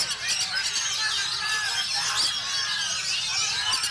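Many oriental magpie-robins (kacer) singing at once: a dense, continuous tangle of overlapping whistles, trills and sharp chirps.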